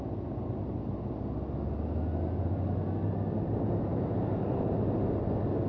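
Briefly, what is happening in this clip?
Honda CB400 Super Bold'or's inline-four engine running while riding, its pitch and level rising gradually as the bike gathers speed.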